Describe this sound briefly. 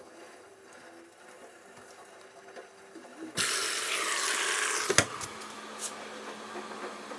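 Front-loading washing machine starting its fill: a steady mechanical whir.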